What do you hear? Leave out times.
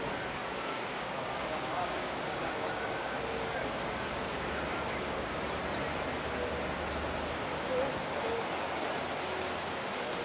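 Steady hiss of outdoor background noise on a camcorder microphone, with faint, indistinct voices of people talking.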